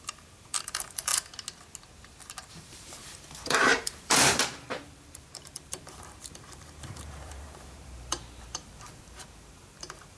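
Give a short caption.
Small metal clinks and ticks of steel oil pump bolts and thin AN washers being handled and fitted.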